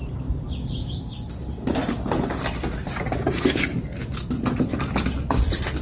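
A cat's paws patting and scrabbling on a tiled floor as it pounces and bats at a small object. A rapid patter of light taps and clicks starts about one and a half seconds in. A few faint, high chirps come just before it.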